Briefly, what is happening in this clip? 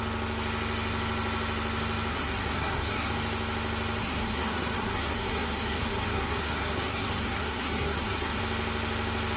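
Diesel injection pump test bench running steadily, driving a Bosch injection pump that sprays test oil into the graduated measuring glasses while the pump's delivery is being set.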